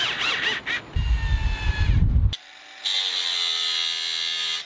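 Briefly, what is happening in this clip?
Power drill driving long screws into a rubber ATV tire, its motor whine rising and falling with each screw.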